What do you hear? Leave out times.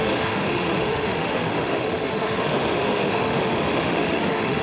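Empty covered hopper cars of a freight train rolling past at speed: a steady, loud rumble and clatter of steel wheels on the rail joints.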